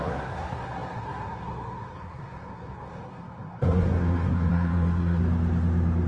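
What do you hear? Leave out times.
Heavy semi-trailer trucks passing one after another on a motorway, about four in turn. Each swells and fades.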